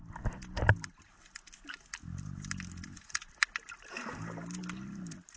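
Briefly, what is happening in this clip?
Sea water heard through an underwater camera: scattered sharp clicks and crackles.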